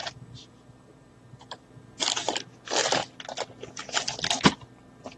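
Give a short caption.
Hands handling plastic trading-card packaging in short, quiet rustles.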